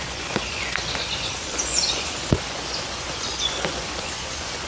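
First scattered raindrops of a beginning shower, heard as a few separate sharp ticks with one much louder tap about halfway through.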